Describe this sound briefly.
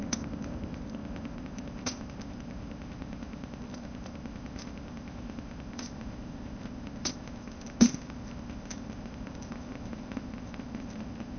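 Scattered small plastic clicks and snaps from a Bakugan Taylean toy being pried and worked open by hand, over a steady low hum.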